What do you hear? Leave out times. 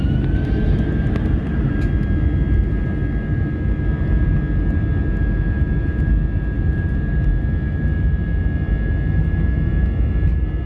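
Airbus A320's jet engines spooling up to takeoff power, heard from inside the cabin.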